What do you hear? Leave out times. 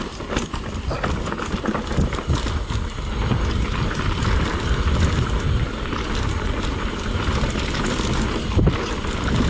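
Mountain bike riding down a rough dirt trail: continuous tyre and wind noise, with the chain and frame rattling and knocking over bumps.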